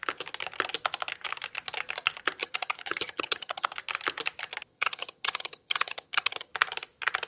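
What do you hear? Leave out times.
Typing sound test on an Epomaker GK75 mechanical keyboard, which has optical switches, a thick metal plate and a foam- and silicone-dampened case.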